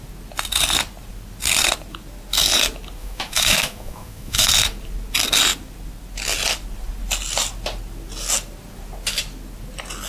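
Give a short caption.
A wooden pencil being twisted in a handheld sharpener.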